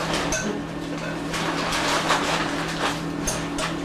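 Spoon scraping and clicking irregularly as a toddler scoops food, over a steady low electrical hum.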